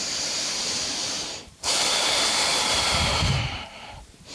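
A woman breathing slowly and audibly close to the microphone: one long breath, then a louder long breath about two seconds in, and a softer one starting near the end.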